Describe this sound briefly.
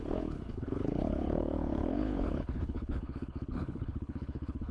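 Yamaha WR single-cylinder four-stroke enduro motorcycle engine under way.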